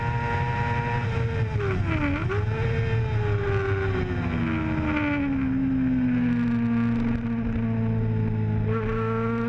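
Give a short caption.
Racing sport bike engine at high revs, heard from a camera on the bike itself.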